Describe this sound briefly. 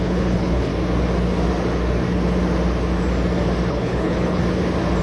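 Oil drilling rig's machinery running at an unchanging pace: a constant drone with a steady low hum.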